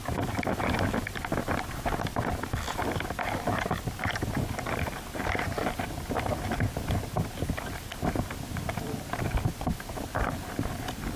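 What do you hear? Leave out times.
Underwater sound heard through a GoPro's waterproof housing.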